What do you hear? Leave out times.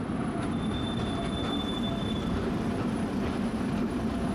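Škoda 15T low-floor articulated tram rolling slowly past on street track.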